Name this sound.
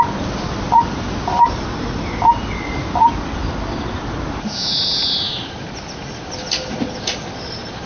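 animal call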